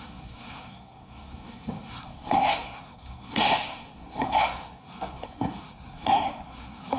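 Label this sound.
knife chopping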